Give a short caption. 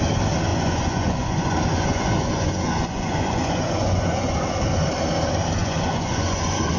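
Kubota combine harvester running steadily as it cuts and threshes rice: a steady engine drone under dense machinery clatter.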